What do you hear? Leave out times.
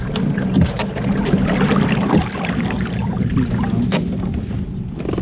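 Pedal kayak moving on the water: water washing and splashing along the hull over a low, steady hum, with about half a dozen sharp knocks scattered through it.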